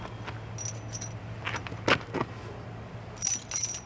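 Steel triple tire chains on a semi truck's dual tires jangling and clinking as the links are handled and tucked in against the tread, with two sharper clanks about two seconds in. A steady low hum runs underneath.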